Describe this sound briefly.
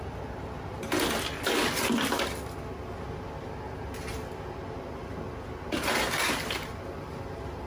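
Steel kitchen tongs clattering and scraping as crabs are lifted out of an ice-filled cooler and dropped into a large metal stockpot, with shells and ice rattling. It comes in several separate bursts.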